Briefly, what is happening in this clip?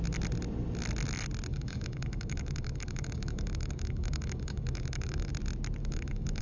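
Car driving slowly, heard from inside the cabin: a steady low rumble of engine and tyres on the lane.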